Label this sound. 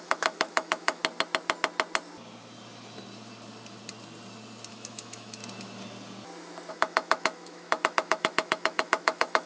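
ratchet wrench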